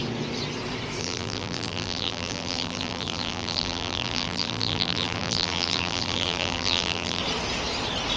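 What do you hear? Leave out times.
A large feeding flock of common starlings chattering, with dense overlapping chirps and calls throughout.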